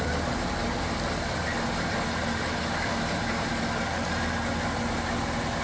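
Nori harvesting boat's engine and machinery running steadily with an even low drone as the boat moves out of the net set.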